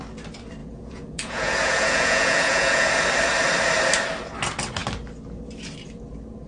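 Heat gun switched on with a click, blowing steadily for about three seconds, then switched off, as it warms the vinyl wrap so it can be stretched. A few faint clicks of handling follow.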